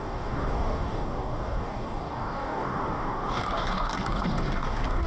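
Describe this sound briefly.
A wine glass set down on a stone ledge with a ringing clink.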